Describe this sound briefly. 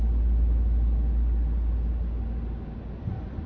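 Nagoya subway N1000-series train running, heard inside the car as a steady low rumble of wheels and running gear as it nears the next station.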